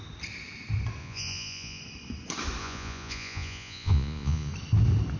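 Badminton doubles rally on a wooden court: a few sharp racket strikes on a nylon shuttlecock, short squeaks of shoes on the wooden floor, and heavy footfalls as a player lunges, loudest about four to five seconds in.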